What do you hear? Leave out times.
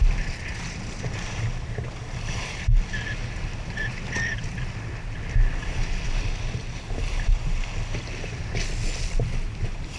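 Steady wash of wind and water alongside a small offshore fishing boat, broken by about six irregular low thumps.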